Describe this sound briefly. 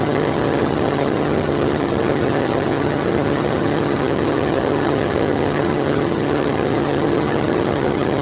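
Lincoln SA-200 engine-driven welder running steadily.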